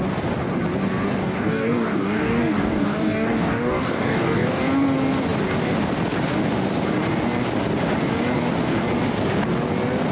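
Polaris Matryx XCR 850 snowmobile's two-stroke engine running under way, its pitch rising and falling with the throttle through the first half, over steady track noise.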